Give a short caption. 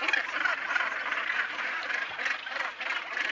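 Breeding colony of northern gannets calling: a dense, unbroken din of many birds' overlapping short calls.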